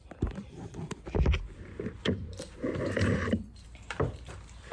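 Handling noise from a hand-held phone being carried along with other things: dull thumps about once a second, with rustling and knocking in between.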